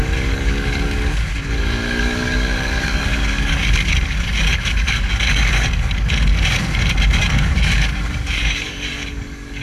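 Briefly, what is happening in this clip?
Motorcycle engine running on the road under heavy wind buffeting on the camera microphone.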